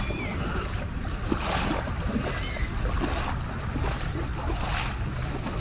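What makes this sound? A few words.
footsteps in water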